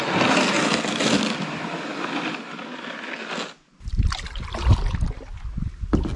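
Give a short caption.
Canoe paddling: paddle strokes splashing and gurgling in the water, with wind buffeting the microphone.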